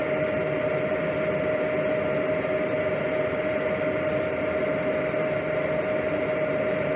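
Fume extractor fan running steadily: an even rushing noise with a constant hum.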